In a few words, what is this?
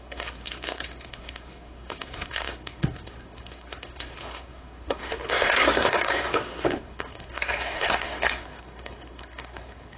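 plastic packaging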